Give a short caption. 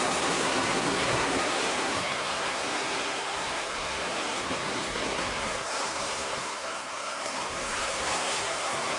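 Wind buffeting the microphone and water rushing and splashing past the hulls of a sailing catamaran under way, a loud, steady noise with no engine.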